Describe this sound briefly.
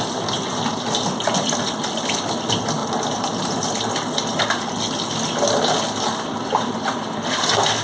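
Kitchen tap running into a stainless steel sink during hand dish-washing, with scattered clinks and knocks of pans and dishes against the sink.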